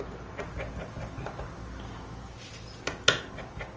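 Small clicks and light taps from handling a smartphone and its parts during a repair, with one sharper snap-like click about three seconds in, over a low steady hum.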